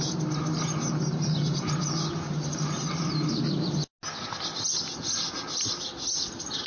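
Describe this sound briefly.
Rapid high-pitched chirping of tits at a nest box whose brood is close to fledging, repeated all through.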